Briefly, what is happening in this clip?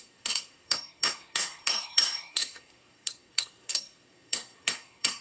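Hammer striking a steel driveshaft yoke to knock out a universal-joint bearing cap.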